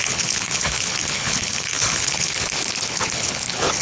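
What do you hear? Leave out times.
Crackling and sizzling from a hand-made barbecue fire: a steady hiss full of small sharp pops.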